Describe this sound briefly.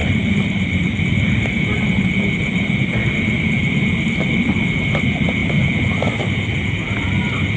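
Steady night chorus of crickets and other insects: an unbroken high trill with a fainter, fast-pulsing trill above it, and a few faint clicks.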